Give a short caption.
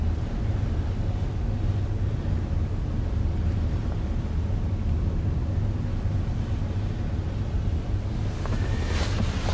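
Ford Explorer's engine idling, heard from inside the cabin as a steady low hum.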